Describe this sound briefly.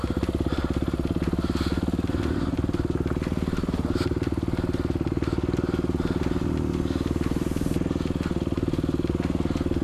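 Dirt bike engine running at low, fairly steady revs while the bike crawls over rocky ground.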